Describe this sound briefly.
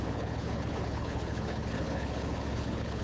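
Riding lawn mower's engine running steadily under load as the mower cuts through tall grass and weeds.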